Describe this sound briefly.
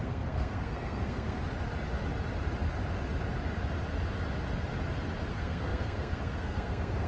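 Steady rumble of airflow and engines in a Boeing 747-8 Freighter's cockpit on final approach.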